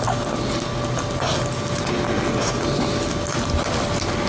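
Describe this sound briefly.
Maltese mother dog licking her newborn puppy clean: scattered wet licks and mouth smacks, irregular throughout, over a faint steady hum.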